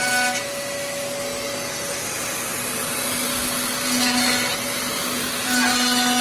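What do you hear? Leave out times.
Onefinity Elite Foreman CNC router spindle running steadily as its bit carves into a cedar board.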